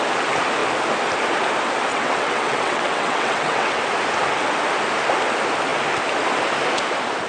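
Steady rushing of a fast, shallow stream riffle, fading away near the end.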